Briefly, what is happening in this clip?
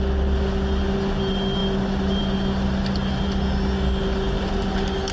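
Heavy truck engines running steadily.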